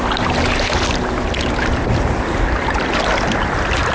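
Kayak paddling on a river: light paddle splashes and water dripping and lapping around the hull.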